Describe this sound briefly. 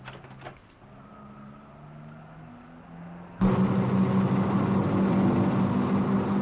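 Bus engine and road noise inside the passenger cabin.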